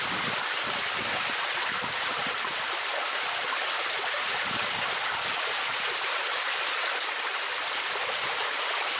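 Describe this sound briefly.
Steady, unbroken rushing noise of outdoor ambience, with faint low rumbles flickering now and then.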